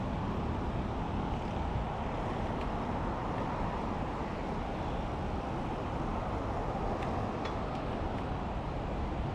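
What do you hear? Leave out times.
Steady city road traffic.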